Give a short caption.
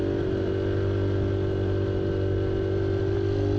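Several small racing motorcycles lapping a tight corner, their engine notes overlapping and rising and falling as they slow, lean through and accelerate out.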